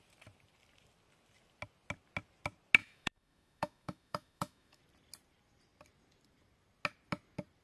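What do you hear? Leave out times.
A machete-like knife chopping at a green bamboo stick laid on a bamboo log.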